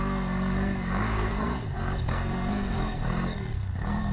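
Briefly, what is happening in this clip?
Honda CRF four-stroke dirt bike engine running under load, heard from the rider's own bike, its pitch rising and falling as the throttle is worked up a dirt trail.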